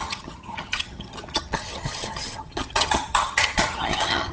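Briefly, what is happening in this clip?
Close-miked eating sounds.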